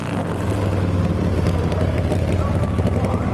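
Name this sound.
motorcycle engine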